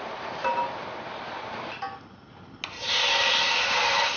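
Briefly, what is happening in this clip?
Fermented fish paste (prahok) sizzling in a hot pan as it is stirred with a wooden spatula; the hiss cuts off suddenly.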